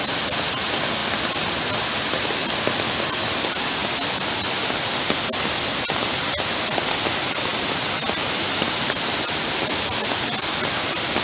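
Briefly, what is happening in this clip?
Heavy downpour: a steady, dense hiss of rain falling onto floodwater running over a paved path.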